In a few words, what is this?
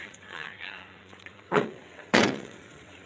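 knock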